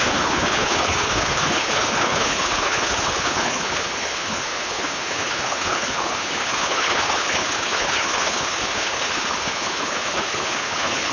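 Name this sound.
sea waves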